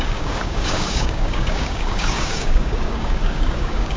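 Creek water and wind rumbling on the microphone, with two short hisses about a second and two and a half seconds in.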